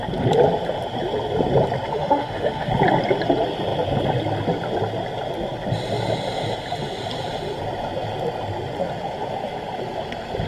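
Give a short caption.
Scuba diver breathing through a regulator, heard underwater through the camera's waterproof housing: exhaled bubbles gurgling and crackling.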